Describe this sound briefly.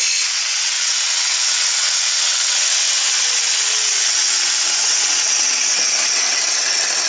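Disc grinder grinding down a lumpy weld bead on a steel muffler flange.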